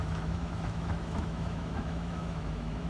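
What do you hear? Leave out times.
Diesel engine of a Sumitomo SH210 hydraulic excavator running steadily under load as it digs and swings.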